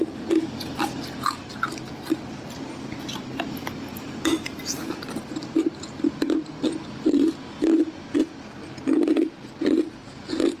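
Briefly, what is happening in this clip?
Hard clear ice being bitten and chewed in the mouth.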